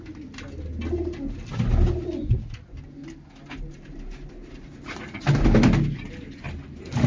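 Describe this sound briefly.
Domestic pigeons cooing in a small loft, low wavering coos overlapping throughout.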